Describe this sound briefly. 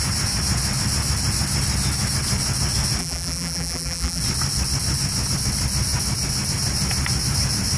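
Steady, high, rapidly pulsing insect chorus.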